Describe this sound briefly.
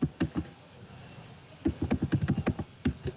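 Typing on a computer keyboard.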